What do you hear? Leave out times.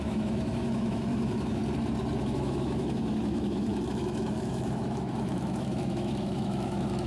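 Open-exhaust Plymouth drag car engine running at a slow roll, a steady loud lumpy rumble.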